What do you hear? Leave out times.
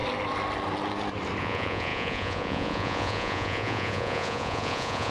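A pack of racing trucks' big turbo-diesel engines running hard around the circuit, several at once, their pitch climbing in steps through gear changes.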